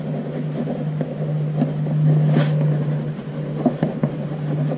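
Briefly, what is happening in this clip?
Soft HB graphite pencil writing cursive on a journal page, scratching faintly and continuously with a few sharp clicks.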